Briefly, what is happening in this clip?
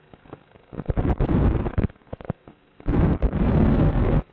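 FPV quadcopter in flight, heard through its analog video link's audio.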